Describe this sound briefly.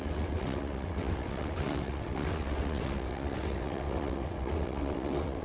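Hankyu Kyoto Line electric commuter train running at speed, heard from inside the car by the doors: a steady low rumble with quick clicks and clatter from the wheels on the rails, while the train crosses a river bridge.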